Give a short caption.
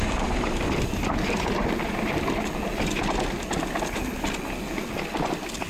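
Radon Deft 8.0 electric mountain bike riding down a dirt forest singletrack: tyres rumbling over dirt and leaves, with steady rattling and knocking from the bike over bumps.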